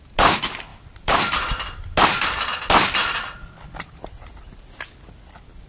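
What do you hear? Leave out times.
Six pistol shots during a shooting stage.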